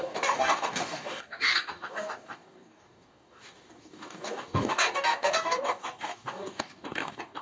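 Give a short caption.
Chickens clucking amid a scramble of rustling, scraping and knocks against wire and boards as a kitten is chased through a poultry pen; the sounds come in two busy spells with a lull between them.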